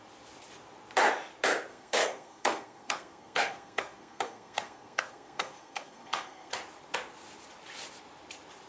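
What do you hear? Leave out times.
Percussive back massage.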